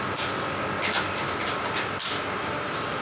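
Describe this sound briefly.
Typing on an HP laptop keyboard: irregular key clicks.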